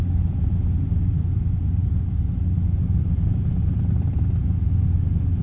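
Robinson R22 helicopter in flight: a steady low drone of engine and rotors heard inside the cockpit.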